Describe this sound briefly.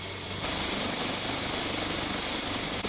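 MH-139 Grey Wolf helicopter running on the ground, its twin turboshaft engines and turning main rotor giving a steady rush with a thin high whine.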